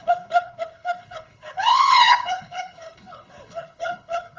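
High-pitched laughter in rapid repeated pulses, with a loud rising-and-falling squeal about two seconds in.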